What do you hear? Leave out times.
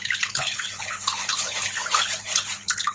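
Fingers rubbing and pressing wet ground almond and poppy-seed paste in a steel sieve, with the strained liquid trickling and dripping into the pot below: irregular wet rubbing and splashing.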